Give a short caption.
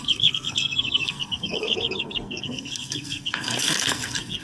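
A brood of young chicks peeping continuously, many quick high cheeps overlapping.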